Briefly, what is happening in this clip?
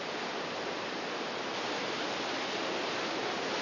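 The Breitach river rushing through a deep, narrow gorge.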